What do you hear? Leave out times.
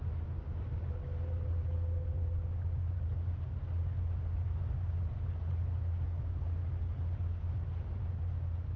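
Pontoon boat under way, its motor running with a steady low rumble.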